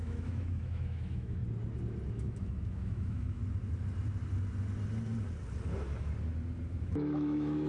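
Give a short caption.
Porsche 908/3's flat-eight racing engine held at a steady raised idle.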